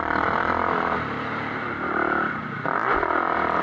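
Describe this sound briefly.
Motocross bike engine heard from a camera on the bike, revving up hard and dropping off again and again as the throttle opens and closes around the track, with scattered knocks and clatter from the rough ground.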